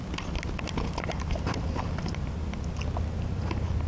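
A run of irregular sharp clicks and ticks, thickest in the first two seconds and sparser after, over a steady low rumble.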